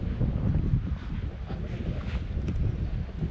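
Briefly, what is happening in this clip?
Wind buffeting the camera microphone, a low, uneven rumble that rises and falls throughout.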